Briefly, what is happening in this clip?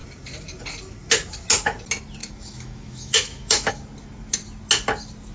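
Irregular sharp clinks and knocks of metal and wooden bobbin parts being handled and set down, over a low hum.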